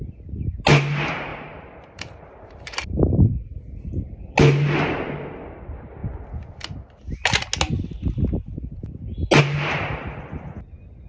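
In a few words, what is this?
rifle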